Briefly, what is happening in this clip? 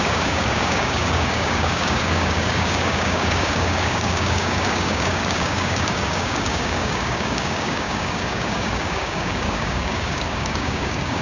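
Heavy rain falling steadily on roofs and trees.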